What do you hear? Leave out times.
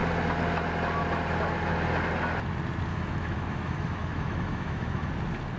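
A vintage crawler tractor's engine runs steadily close by with light mechanical clicking.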